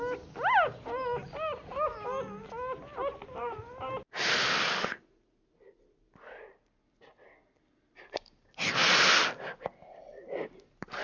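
A palm civet gives a rapid run of short whining, squealing calls that rise and fall. Then an Asian water monitor hisses twice, each hiss about a second long, about four and a half and about nine seconds in, with softer breaths between.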